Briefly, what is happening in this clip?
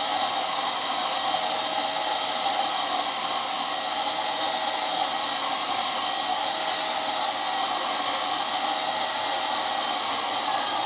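Electric turbine motor of a Paint Zoom handheld paint sprayer switched on.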